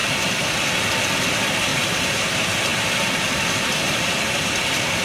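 Steady hiss with a low hum from running laboratory machinery, unchanged throughout.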